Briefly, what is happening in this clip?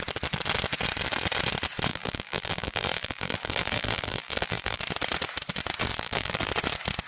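A long string of firecrackers going off: one sharp pop.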